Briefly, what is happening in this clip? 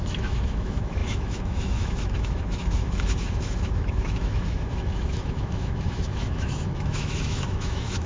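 Steady low rumble of a car interior.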